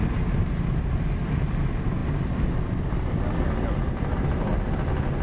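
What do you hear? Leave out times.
Allegro light-sport aircraft's engine and propeller running steadily in flight, with airflow noise, a loud, even drone.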